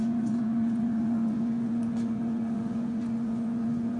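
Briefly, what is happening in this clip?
Instant Vortex air fryer running with its rotisserie turning a whole chicken.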